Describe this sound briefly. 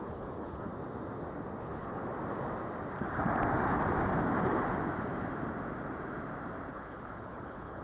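Small ocean waves breaking and washing up a sandy beach.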